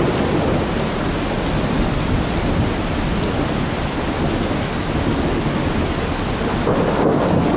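Steady rain falling on a river's surface, with a louder rumble about six and a half seconds in.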